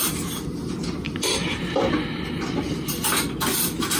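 Paper trading cards slid and shuffled through by hand, giving a handful of short clicks and rustles as card stock rubs and snaps against card stock.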